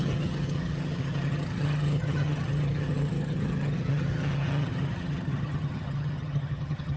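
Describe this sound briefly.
Yamaha XSR155's single-cylinder engine running while riding, with wind rush.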